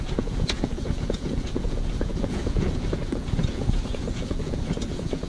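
Shetland pony's hooves clip-clopping steadily on a paved path as it pulls a harness cart.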